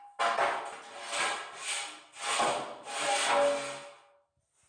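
A long straightedge dragged and swung across a bare concrete floor to find humps in the slab: about five gritty scraping strokes, with a faint ringing tone in some of them.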